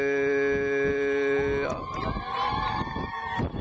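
A man's voice chanting through a microphone, holding one long steady note that breaks off about halfway, followed by a rougher, wavering vocal stretch.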